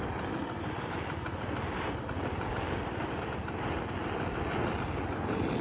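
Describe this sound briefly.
Handheld butane kitchen torch on a gas canister, burning with a steady, continuous hiss.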